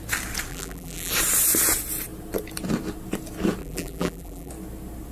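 Close-miked bite into a crisp macaron: a loud crunch of the shell about a second in, followed by chewing with a run of short crackles.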